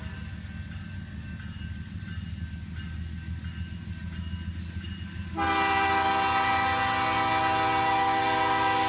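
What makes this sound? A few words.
locomotive horn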